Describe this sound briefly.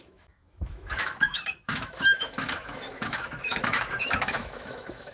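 Hand pump being worked by its lever: the pump mechanism knocks and squeaks while water gushes from the spout into a bucket. The warm water standing in the pump is being drawn off so cold water comes through.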